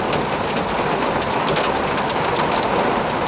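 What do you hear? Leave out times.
Heavy rain falling steadily, with frequent sharp ticks of drops striking close by, heard from inside a car.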